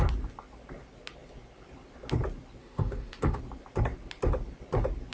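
One thump, then a string of light clicks and knocks, about two a second, starting about two seconds in.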